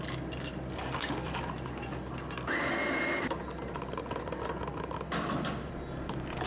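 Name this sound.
ice cubes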